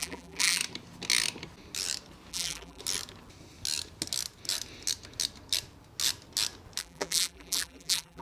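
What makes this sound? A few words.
ratchet wrench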